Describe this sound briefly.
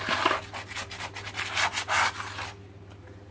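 Hands kneading and gathering floury dough in a wooden kneading bowl: soft rubbing and scraping.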